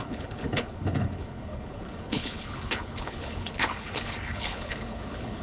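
Whole lemons squashed under a car tyre: wet squelching and juice squirting, with a series of sharp cracks and pops over a low steady rumble.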